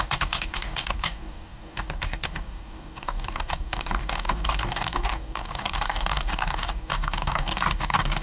Remington Rand 1550 keyboard typing sounds
Typing sounds of the keyboard module from a Remington Rand 1550 typewriter. Keyboard uses SMK vintage discrete dome switches.
keyboard, keystroke, typewriter